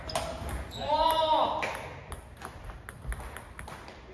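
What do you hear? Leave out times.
Table tennis rally in a hall: the hard plastic ball clicking off rubber-faced bats and the table in quick succession.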